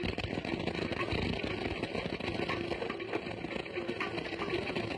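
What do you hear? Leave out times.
Audience applause with crowd noise, a dense steady clatter.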